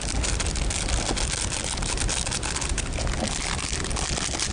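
Small plastic seasoning sachets crinkling and rustling in the hands as they are handled and opened, with a quick run of crackles near the end.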